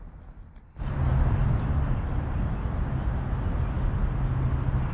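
Steady road-traffic noise with a low engine hum, cutting in abruptly about half a second in after a quieter low background.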